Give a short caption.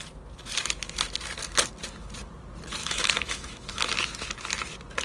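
Newspaper seed pots crinkling and rustling as hands fill and firm compost into them, in irregular bursts with a few sharp crackles.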